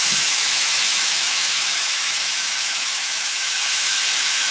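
Water hitting hot oil in a frying pan with chilli powder, garlic and curry leaves, hissing and sizzling loudly and steadily.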